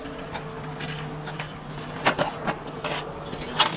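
A handful of sharp clicks and knocks from an RV awning's anti-flap arm fittings being handled and fixed in place, bunched in the second half with the loudest near the end, over a faint steady hum.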